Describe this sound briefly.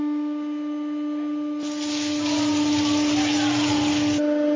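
Hydraulic press pump humming steadily at one pitch while the ram crushes things.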